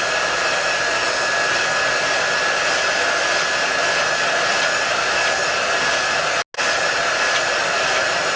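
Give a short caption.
Handheld dryer blowing hot air to dry chalk paste on a stencil. It is a steady rush of air with a thin, constant high whine.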